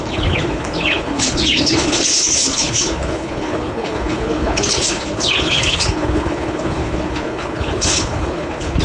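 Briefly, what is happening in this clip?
Small caged pet parrots chirping: short, sharp, high calls scattered throughout, some in quick clusters, over a steady low hum.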